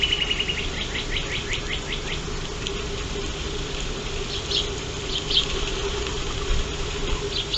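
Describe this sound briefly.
House sparrows chirping.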